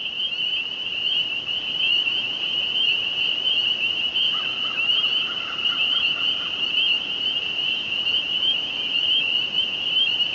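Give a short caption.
Chorus of spring peeper frogs.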